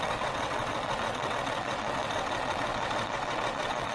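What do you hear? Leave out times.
Cummins M11 10.8-litre inline-six turbo diesel of a 1995 Freightliner FLD120 semi truck, running at a steady idle.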